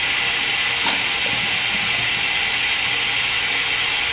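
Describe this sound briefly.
A Korky fill valve in a 1960s American Standard Glenwall toilet tank hissing steadily as water refills the tank after a flush.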